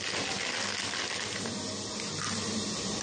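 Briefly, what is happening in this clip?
A plastic snack packet crinkling and a crunchy snack being bitten and chewed.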